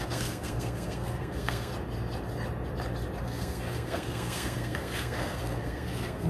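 Electrical tape being handled and rubbed down along the seams of a silicone mold box: a run of small, irregular rustles and scrapes over a steady low hum. A voice comes in near the end.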